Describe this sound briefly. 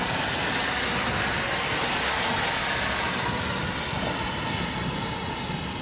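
Steady rain falling on wet pavement during a summer thunderstorm.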